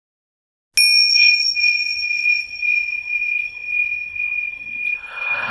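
A single bell chime struck about half a second in, ringing one clear high tone that slowly fades with a gentle pulsing. Faint room noise comes in near the end.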